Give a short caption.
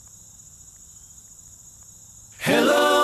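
A steady, high-pitched chorus of insects trilling without a break.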